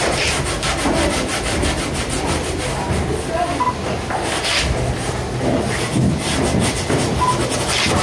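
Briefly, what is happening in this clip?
Paint being scrubbed onto a canvas in quick, repeated scratchy rubbing strokes, quiet throughout.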